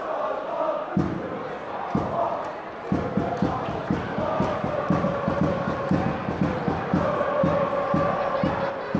Randers NV, Randers, Danmark - Supporters chanting
At the end, the home team manage to score, and a loud roar comes from the home teams supporters. Enjoy
Randers NV, Denmark